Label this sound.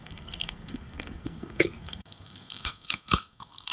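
food crunching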